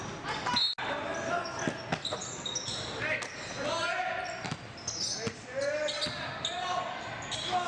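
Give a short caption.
Basketball game play in a gym: shouting voices, the ball bouncing on the court, and echo from the hall.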